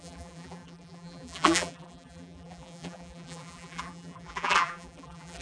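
Plastic water bottle being put into a canvas tote bag: two short knocks with rustling, one about one and a half seconds in and another about four and a half seconds in.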